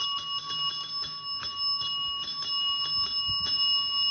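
A bell ringing rapidly and continuously, the signal that the auction has closed. It cuts off just before the end.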